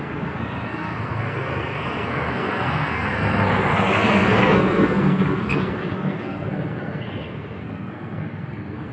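Road traffic: a vehicle passes close by, its engine and tyre noise swelling to a peak about four and a half seconds in and then fading away.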